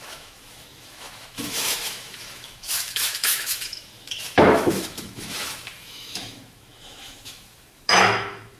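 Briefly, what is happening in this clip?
Cloth rag wiping and scrubbing the bare metal end of a milling machine's table, in spells of quick back-and-forth strokes.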